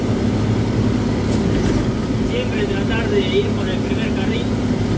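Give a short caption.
Diesel engine of an old Mercedes-Benz truck heard from inside the cab, running steadily under load while climbing a gentle grade in fifth gear.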